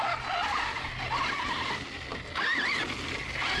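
Arrma Notorious RC monster truck's brushless motor whining as the truck drives off across grass, its pitch wavering and climbing with the throttle. There is a louder, higher burst a little before three seconds in.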